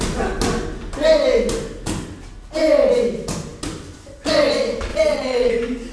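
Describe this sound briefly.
Punches and kicks landing in Muay Thai sparring.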